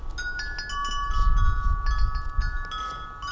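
Wind chime ringing in gusty wind: several notes struck one after another, ringing on and overlapping. A gust rumbles on the microphone around the middle.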